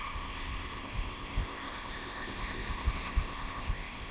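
Rushing whitewater of a river rapid heard from a raft, a steady even noise with a low rumble underneath.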